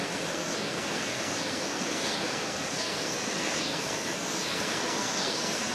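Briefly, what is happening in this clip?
Union Pacific train passing, a steady, unbroken noise.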